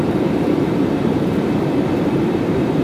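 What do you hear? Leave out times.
Steady engine and air noise inside a passenger jet's cabin as it climbs after takeoff.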